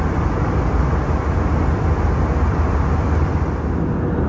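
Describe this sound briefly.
Steady in-flight cabin noise of an Airbus A321 airliner, the low drone of the jet engines and air rushing past the fuselage.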